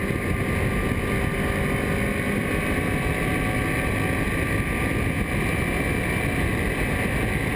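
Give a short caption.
Ducati Monster S4RS's 998 cc Testastretta V-twin, fitted with a Termignoni exhaust, running steadily while cruising, its engine note rising and falling gently with the throttle through the curves, over wind noise.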